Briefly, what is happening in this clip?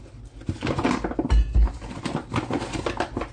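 Light clatter and rustling of kitchen things being handled, made up of scattered small clicks and knocks.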